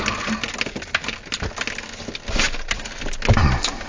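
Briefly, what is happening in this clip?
Scattered light clicks and knocks of hands working a shutoff valve and braided supply-line fittings under a sink.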